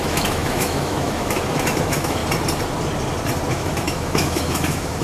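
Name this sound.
machinery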